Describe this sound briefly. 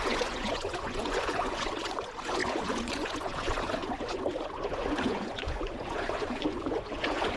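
Kayak being paddled across a lake: a steady wash of splashing and trickling water from the paddle strokes, with many small sudden splashes and drips.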